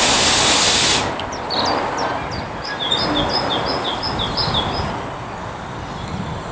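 A loud, even hiss cuts off abruptly about half a second in. It is followed by a bird singing a quick run of short, high chirps, two or three a second, over a quiet outdoor background, with a few more chirps near the end.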